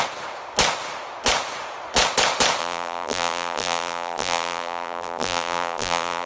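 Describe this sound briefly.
Canik TP9SFX 9mm pistol firing a full 20-round magazine, about twenty sharp shots each with a fading echo.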